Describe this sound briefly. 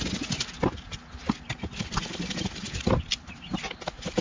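Irregular clicks and taps of a screwdriver backing screws out of a plastic outboard carburetor fuel bowl, with the screws and tools being set down on the table.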